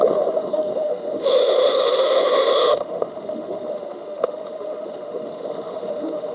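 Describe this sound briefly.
Scuba diver breathing through a regulator underwater.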